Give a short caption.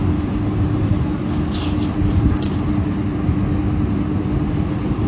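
Paper pages rustling faintly a few times as printed pages are leafed through, over a steady low background hum with a constant tone.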